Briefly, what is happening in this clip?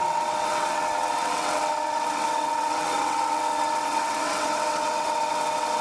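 A 150 kW Canyon Hydro Pelton turbine and its generator running: a steady machine whine made of several held tones over a hiss, even in level throughout.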